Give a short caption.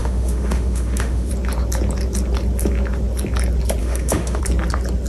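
A Pomeranian licking peanut butter off a plastic zip-lock bag laid over a wet canvas, making a continuous run of small, quick, wet licking clicks. A steady low hum runs underneath.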